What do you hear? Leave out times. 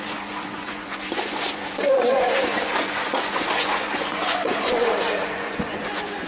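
Tennis rally.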